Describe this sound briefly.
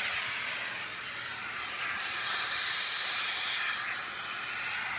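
Husky Storm central vacuum power unit running with a steady motor hum over a hiss of moving air.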